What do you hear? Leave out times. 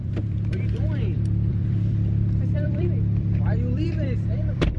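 A car engine idling steadily, heard from inside the cabin.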